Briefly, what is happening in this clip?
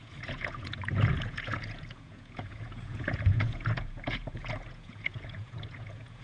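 Whitewater of a river rapid splashing and slapping against a plastic kayak's bow in irregular bursts, with the rush of the rapid beneath.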